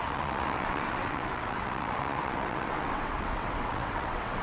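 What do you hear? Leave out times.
Tram running along the track, heard from on board: a steady rumble of wheels on the rails with an even hum above it.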